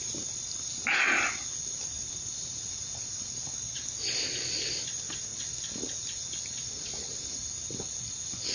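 A steady, high-pitched chorus of insects such as crickets, with a short, louder burst of noise about a second in.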